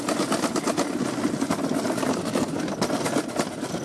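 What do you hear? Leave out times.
Summer toboggan sled running fast down a steel track channel: a loud, continuous rattling rumble of rapid clatter.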